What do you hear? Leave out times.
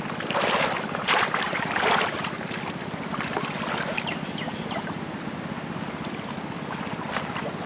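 Shallow muddy water splashing and sloshing as a person wades through it and works a woven fish trap down into it, groping inside by hand.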